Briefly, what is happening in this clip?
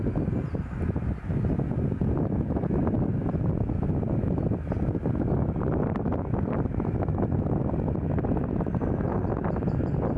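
Wind buffeting the microphone, a steady rough low rumble with gusty streaks, with the low running noise of a taxiing Boeing 737's jet engines beneath it.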